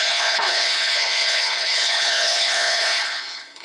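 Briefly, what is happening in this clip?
Handheld electric cutting tool running as it cuts a gear door out of a molded part, its pitch wavering with the load.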